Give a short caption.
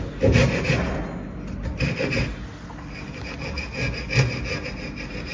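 Japanese saw cutting through a small piece of softwood clamped in a bench vise.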